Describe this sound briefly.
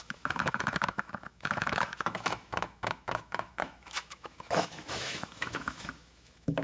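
Fingers tapping and scratching on hard objects close to the microphone.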